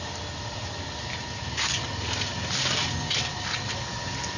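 A few short splashes in pond water, about four in all from two seconds in to near the end, over a steady low hum.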